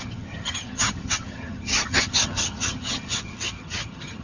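Dry leaves, grass and a cloth drop sheet rustling and crinkling as they are handled, a dozen or so short, scratchy sounds at irregular intervals.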